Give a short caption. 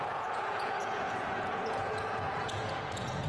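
Live basketball game sound in a large gym: the ball bouncing on the hardwood floor under a steady mix of players' and spectators' voices.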